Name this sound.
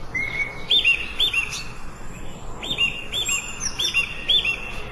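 songbird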